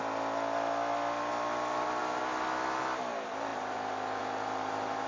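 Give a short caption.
Hyosung GT125R's 125 cc V-twin engine under way. Its note falls as the bike slows.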